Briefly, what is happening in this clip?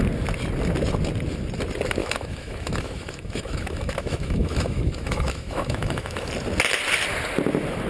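Boots crunching and sliding on loose rock and gravel down a steep stony slope.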